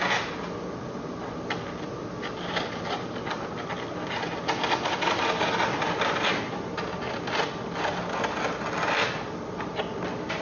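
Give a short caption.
The back of a knife blade dragged along the edge of a paper pattern, scoring a line into a foam carving block: faint, irregular scratching with small ticks and a few louder scrapes.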